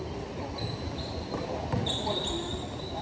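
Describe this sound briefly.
Basketball dribbled on a concrete court, with sneakers squeaking on the painted floor.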